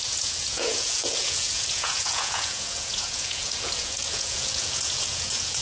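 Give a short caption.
Chopped ginger and garlic sizzling in hot mustard oil in a kadai, a steady frying hiss.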